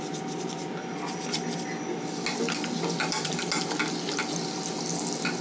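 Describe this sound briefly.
Tap water running into a washbasin while a toothbrush scrubs silver bangles with toothpaste.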